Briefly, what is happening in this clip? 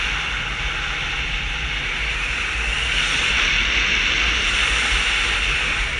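Wind rushing over a GoPro's microphone in paraglider flight.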